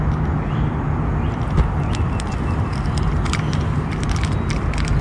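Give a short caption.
Handling noise while a small largemouth bass is held and turned in the hand: scattered light clicks and rustles over a steady low hum.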